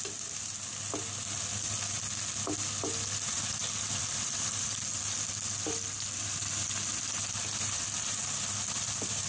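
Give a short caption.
Diced onion and tomato sizzling in oil in a frying pan, a steady hiss, with a spatula scraping and tapping against the pan every so often as they are stirred.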